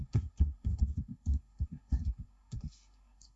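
Computer keyboard typing: a quick, uneven run of about fifteen keystrokes as a password is entered, stopping about two and a half seconds in.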